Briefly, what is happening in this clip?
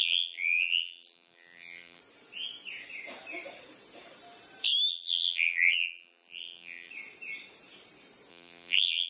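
Orange-headed thrush singing.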